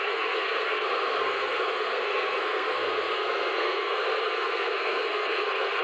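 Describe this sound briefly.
Open-squelch FM hiss from an Icom IC-2730 VHF receiver on the Diwata-2 (PO-101) amateur satellite downlink, the hiss varying in strength as the satellite's carrier switches on and off with its Morse code (CW) beacon.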